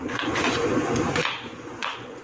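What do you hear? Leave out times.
Kitchen knife chopping on a wooden cutting board.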